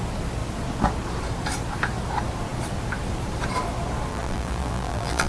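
Light metallic clicks and ticks of a screwdriver and small screws against a sheet-metal hard-drive cage, coming irregularly, about nine in all.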